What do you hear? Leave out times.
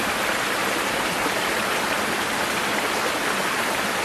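Small brook running over rocks: a steady rush of water.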